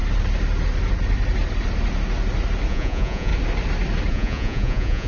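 Mercedes-Benz OF-1623 RF bus's front-mounted diesel engine idling steadily with a low rumble.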